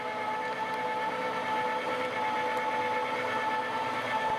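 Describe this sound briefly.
Electric meat grinder's motor running with a steady whine while it forces soft red jelly candy out through the grinding plate.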